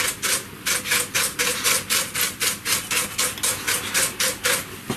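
A brush scrubbing dust off the plastic cyclone assembly of a Dyson V7 cordless vacuum in quick short strokes, about three or four a second, with a brief pause near the end.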